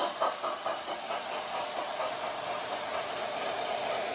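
O-scale model trains running: the Lionel Commodore Vanderbilt steam locomotive's sound system chuffing about four times a second, with hiss. The chuffing fades about one and a half seconds in, leaving a steady hum and hiss of the running trains.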